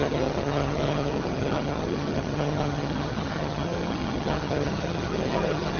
waiting for the shuttle to pick the passengers to the plane. talks, hiss of the nearby plane